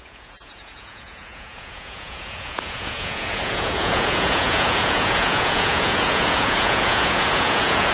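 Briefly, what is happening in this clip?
A train passing at speed.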